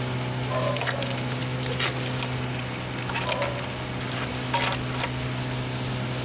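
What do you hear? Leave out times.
Air intake duct being worked into place on the engine by gloved hands, with paper masking pulled off the openings: a scatter of plastic clicks, knocks and paper crinkles over a steady low hum.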